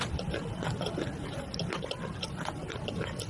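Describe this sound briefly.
Crunching and cracking of broken baked-clay pot shards being bitten and chewed: a string of irregular sharp snaps.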